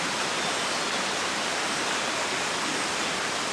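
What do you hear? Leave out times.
Small forest stream rushing over rocks in a steady, even wash of water noise.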